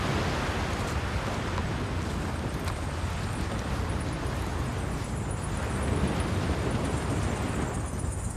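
Beach ambience: a steady, even rushing of wind and sea with no distinct events. A faint high shimmer comes in near the end.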